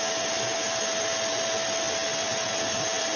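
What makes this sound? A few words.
pet dryer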